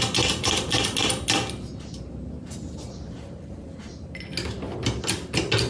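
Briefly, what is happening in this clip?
Rapid, even clicking from a restored hydraulic bottle jack being worked as its ram extends.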